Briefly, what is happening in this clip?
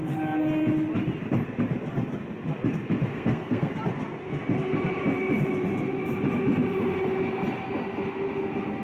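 Electric suburban local train running past and pulling away.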